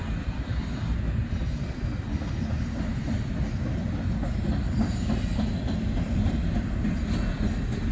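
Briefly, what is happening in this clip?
Double-stack intermodal freight train of container well cars rolling past: a steady low rumble of steel wheels on rail.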